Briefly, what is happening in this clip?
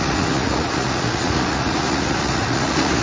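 A tractor engine driving a stationary grain thresher, running steadily under load as straw is forked into the machine.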